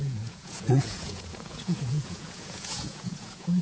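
Low, hushed men's voices talking, with one short, loud thump about a second in.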